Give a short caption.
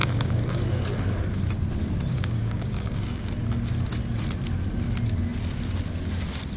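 Dry grass of a bird's nest rustling and crackling close to the microphone as the nest is handled, with a few sharp clicks and a low rumble underneath.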